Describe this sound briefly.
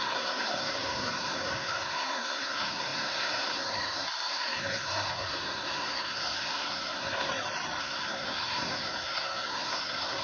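Motor-driven rotary carving spindle running steadily, its small burr grinding onyx marble: a continuous hiss with a faint steady whine.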